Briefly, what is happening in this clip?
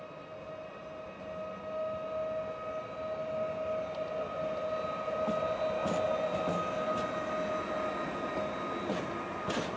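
PESA Elf EN76 electric multiple unit rolling slowly past with a steady whine from its electric drive.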